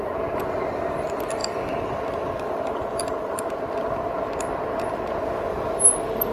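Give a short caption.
2018 RadMini fat-tyre e-bike rolling along a brick path at about ten miles an hour: a steady hum from the moving bike.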